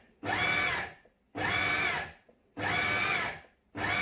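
Food processor run in short pulses, about four bursts under a second each with brief gaps, the motor whine rising as each pulse spins up and dropping as it stops. The pulsing stirs grated raw carrot with oil and spices without chopping it finer.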